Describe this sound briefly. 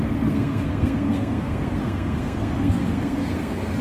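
Tram running close by: a steady low rumble of wheels on rails.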